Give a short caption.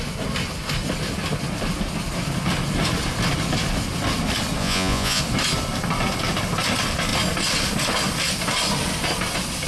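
Replica 4-4-0 steam locomotive running past close by: a steady rumble of the engine and wheels on the rails with steam hissing.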